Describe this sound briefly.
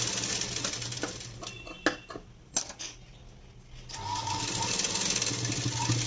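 Black straight-stitch sewing machine running, stitching fabric in two runs.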